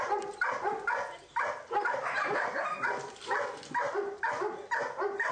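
A Belgian Shepherd dog barking over and over in a steady run of sharp barks, about two a second.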